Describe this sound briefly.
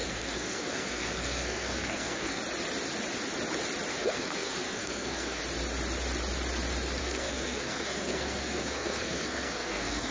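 Shallow river water flowing and rippling over stones right by the microphone, a steady rush of water.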